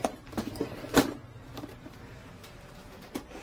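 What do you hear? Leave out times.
Irregular knocks, clicks and clatter of equipment being handled: an aluminium equipment case holding a pipe-inspection camera is opened and the camera's yellow push cable drawn out.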